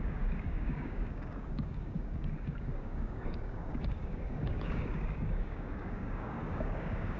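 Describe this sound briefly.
Choppy sea water lapping and splashing around a camera bobbing at the surface, with wind buffeting the microphone in a constant low rumble.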